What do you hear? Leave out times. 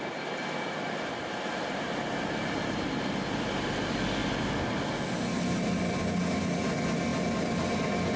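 A train running, a steady rumble with several held humming tones.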